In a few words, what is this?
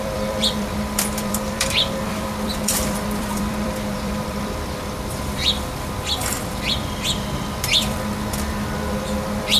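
songbird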